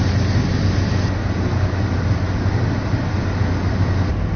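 Carrots and beans cooking in a lidded pan on a gas burner: a steady low hum with a hiss, the higher part of the hiss thinning about a second in.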